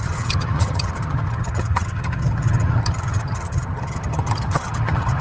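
Aerosol spray paint can in use on a metal frame: a light hiss with scattered small clicks, over a low rumble that swells about one and a half seconds in and fades a second and a half later.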